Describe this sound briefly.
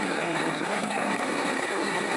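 An FPV quadcopter's electric motors whining, the pitch rising and falling with the throttle.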